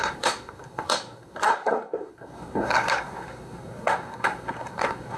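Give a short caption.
Nerf Rival Atlas XVI-1200 pump-action blaster being primed and fired, a string of sharp plastic clacks and shots at irregular intervals.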